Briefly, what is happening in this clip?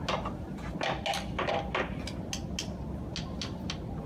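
Wooden blocks on a wall struck with wooden drumsticks in a quick, irregular drumming pattern: sharp woody knocks, some with a short pitched ring.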